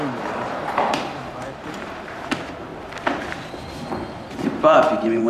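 A few sharp knocks and clicks over a low background murmur, with brief voice fragments; a man starts speaking near the end.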